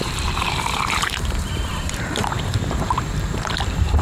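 Hot water poured from a pot into a steel bowl of cauliflower florets, the pour stopping about one and a half seconds in. The florets are then stirred in the water with a spoon, with a few light knocks.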